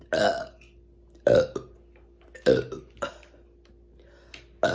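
A woman burping on command, without a drink: a run of short, loud burps about a second apart, then a longer one about four and a half seconds in.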